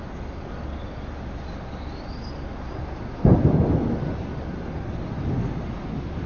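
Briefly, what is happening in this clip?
A close lightning strike on a wind turbine blade: a sudden sharp crack.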